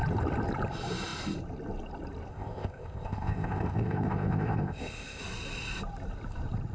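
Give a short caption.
Scuba diver breathing through a demand-valve regulator underwater.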